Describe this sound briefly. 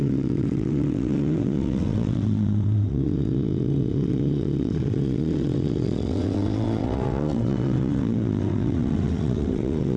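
Small motorcycle engine heard onboard, its pitch rising and falling over and over as it accelerates out of turns and backs off into them.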